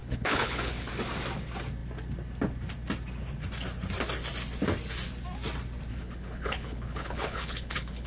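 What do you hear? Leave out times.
Foil-wrapped trading-card boxes being handled: irregular crinkling of the foil wrap with light clicks and knocks, over a steady low hum.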